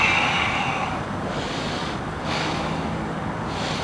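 A person taking forceful breaths, one long breath followed by several shorter ones, as in an air-gulping breathing exercise.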